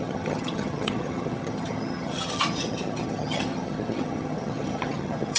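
Steady low hum of indoor room tone with a few light clicks and clinks, the sharpest about two seconds in and just before the end.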